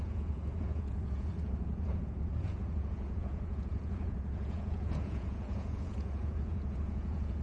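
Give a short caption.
A boat engine running.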